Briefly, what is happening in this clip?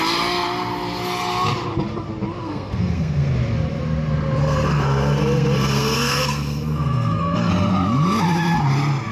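Drift cars sliding through a hairpin: engines revving up and down in repeated swells with each throttle blip and shift, over tires squealing and skidding.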